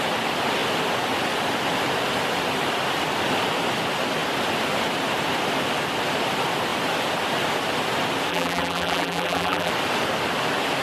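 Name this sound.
hiss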